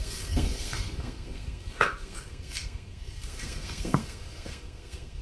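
Marker pen scratching and rubbing on chart paper as a poster is coloured in, with a couple of light knocks about two and four seconds in.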